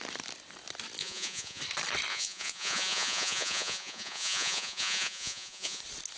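Snowshoe bindings being strapped onto boots: rustling and crunching of straps, buckles and clothing, with snow crunching underfoot, in irregular bursts.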